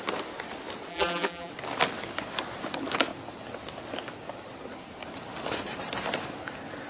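Scattered soft crunches and clicks of movement on snow, with a brief loud hissing rustle about five and a half seconds in.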